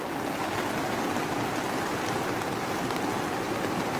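Floodwater from a swollen river rushing steadily, mixed with falling rain.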